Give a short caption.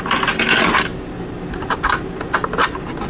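Irregular small clicks and crackles from hands pressing and bending a thin glued wood skin onto a model hydroplane's sponson.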